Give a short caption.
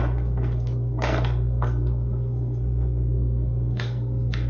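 Crinkling and rustling of a white paper packet being handled and unfolded.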